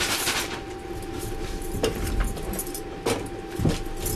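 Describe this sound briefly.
Scattered clicks, taps and light scrapes of an oyster knife and Akoya oyster shells being handled on a table, with metal bangle bracelets jangling, over a faint steady hum.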